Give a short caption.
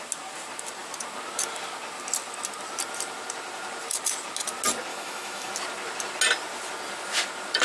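Irregular small metallic clicks and ticks of hand tools working a valve spring compressor and setting valve keepers on a 12-valve VR6 cylinder head. Underneath is a faint steady hum.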